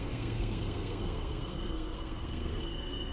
Sound effects > Vehicles
A bus arriving in Tampere, Finland. Recorded with OnePlus Nord 4.